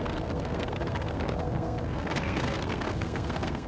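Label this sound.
motorcycle engine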